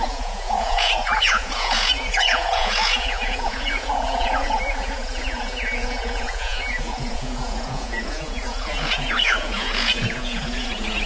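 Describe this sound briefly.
Evening bush ambience.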